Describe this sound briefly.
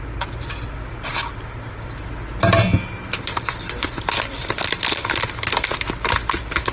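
A metal spoon clinking and scraping against a stainless steel mixing bowl as powders are spooned in, with papery packet rustling.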